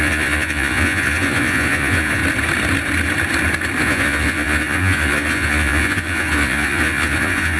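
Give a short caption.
Engines of small winged racing karts running steadily at speed, heard from a camera riding on one of the karts among the pack, a continuous drone with no let-up.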